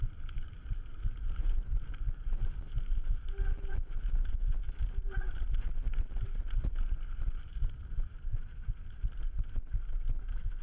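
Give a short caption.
Wind buffeting an action camera's microphone while a mountain bike rattles and clatters over a rough, rocky forest singletrack at speed, with constant knocks from the frame and components.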